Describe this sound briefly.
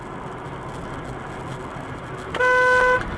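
Steady engine and road noise in a moving car.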